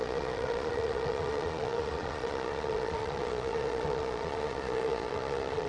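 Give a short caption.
Heard from inside the car, a Kaohsiung MRT Red Line metro train runs over a steady wheel-and-track rumble. Its electric traction drive whines on one tone that slowly drops in pitch, a sign that the train is easing its speed.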